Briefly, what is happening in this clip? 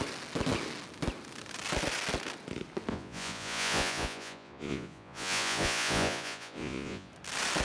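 Mascletà-style firecracker display: a quick run of separate sharp bangs.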